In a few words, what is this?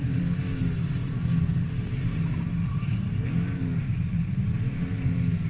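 car engine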